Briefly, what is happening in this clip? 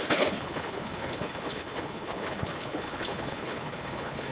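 Steady light rain, with scattered sharp drips.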